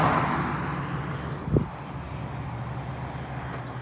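A car going by on the road, its noise loudest at the start and fading away over the first second and a half, over a steady low engine hum. A single short thump just before two seconds in.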